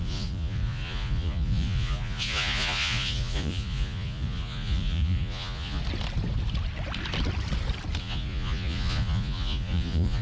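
Wind buffeting the microphone over choppy bay water lapping against a kayak hull, a steady low rumble. A sharp click comes about two seconds in, followed by a short hiss.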